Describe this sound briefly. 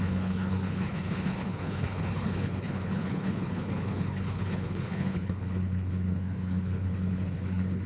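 Kubota DC-70 combine harvester's diesel engine running steadily under load while the machine cuts and threshes rice.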